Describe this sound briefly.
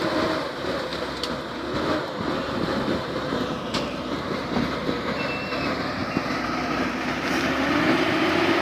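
Heli ZL35E wheel loader's diesel engine working under load as it pushes brush.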